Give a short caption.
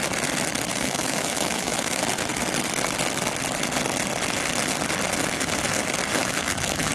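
Hokus Pokus Category 2 fountain-and-mine firework spraying sparks with a loud, steady hiss.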